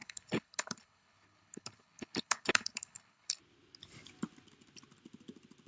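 Computer keyboard being typed on: faint, irregular key clicks as a name is entered.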